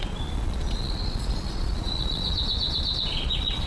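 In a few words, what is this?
songbird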